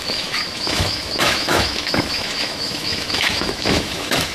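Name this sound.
shovel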